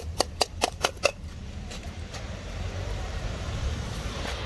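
A metal tin of wet cat food is tapped rapidly to knock the food out: about five sharp, ringing knocks a second that stop a little over a second in. A steady low traffic rumble runs underneath.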